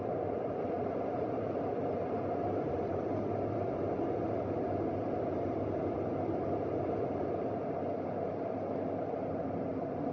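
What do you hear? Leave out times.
Steady cabin noise of a Southwest Airlines Boeing 737 in flight, the engines and the rushing airflow heard from inside at a window seat over the wing.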